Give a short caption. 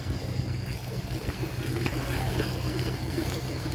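Sea water splashing and trickling over a steady low hum.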